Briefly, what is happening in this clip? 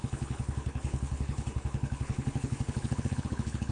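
Royal Enfield Bullet's single-cylinder engine running with a rapid, even exhaust beat.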